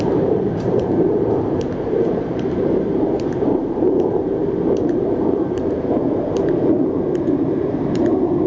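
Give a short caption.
A steady low rumble.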